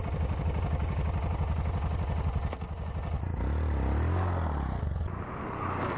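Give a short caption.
Yamaha XT660Z Ténéré's single-cylinder engine running with an even beat.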